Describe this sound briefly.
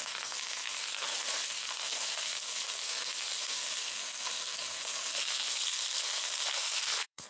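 Steady trickle of water in a small garden stream. After a cut, a louder hiss with crackling that grows stronger: potatoes sizzling on foil over a fire. After another cut, a quieter steady hiss.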